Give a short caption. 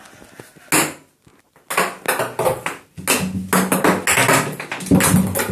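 Ping pong ball bouncing and rolling around an empty bathtub as cats bat at it.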